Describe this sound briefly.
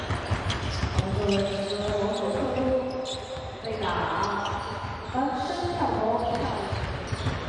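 A basketball bouncing on a hardwood gym court.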